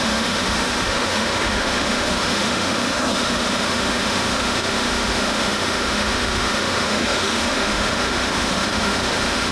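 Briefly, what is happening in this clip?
Honda-engined gas pressure washer running steadily under load, with high-pressure water hissing out of a Ryobi 15-inch surface cleaner's spinning spray bar onto concrete.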